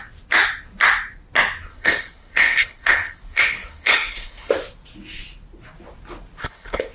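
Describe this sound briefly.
Hands striking a person's back in percussive massage.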